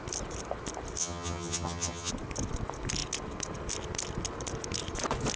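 Hooves of a cantering horse on a dirt track, heard as rapid, irregular clicks and knocks over a steady rushing noise.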